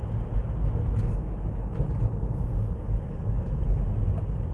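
A vehicle on the move: a steady low rumble of engine and road noise, even in level throughout.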